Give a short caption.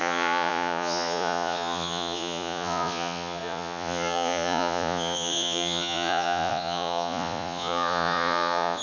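Basketball game sounds in a large gym: a ball being dribbled under overlapping shouts and calls from players and onlookers, with short high squeaks of sneakers on the court.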